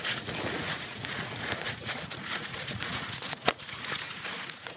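Wind buffeting the microphone and skis scraping over snow on a fast downhill run, sped up to double speed. There is one sharp click about three and a half seconds in.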